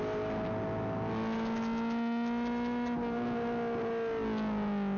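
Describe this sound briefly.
Modified Alfa Romeo GT engine and exhaust, heard from inside the cabin, accelerating hard.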